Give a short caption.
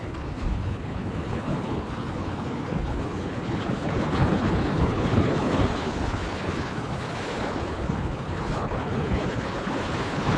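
Sea surf breaking and washing over a rocky shore, rising and falling in slow surges, with wind buffeting the microphone.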